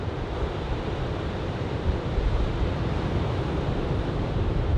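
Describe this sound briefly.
Ocean surf breaking and washing ashore, a steady rush that swells louder now and then, with offshore wind buffeting the microphone as a low rumble.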